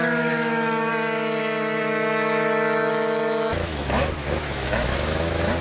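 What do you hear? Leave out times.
Tuned two-stroke Piaggio Zip scooter engines at full throttle. First a scooter howls past at a steady high pitch.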